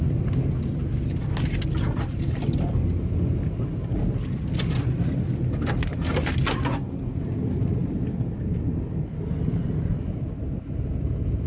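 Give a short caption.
Vehicle engine and tyres on a snowy road, a steady low rumble heard from inside the cab as it drives slowly.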